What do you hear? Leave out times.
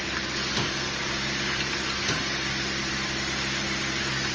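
Automatic bag-on-valve aerosol crimping and gas-filling machine running: a steady motor hum and hiss.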